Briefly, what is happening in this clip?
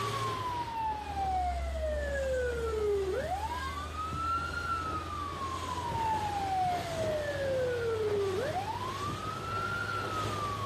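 Fire truck siren wailing, heard from inside the cab: each cycle rises quickly.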